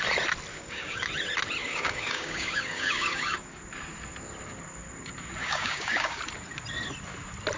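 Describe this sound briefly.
Kayak paddle strokes swishing and splashing in shallow creek water, with scattered knocks and clicks of the paddle and fishing gear against the plastic hull. A steady thin high-pitched whine runs underneath.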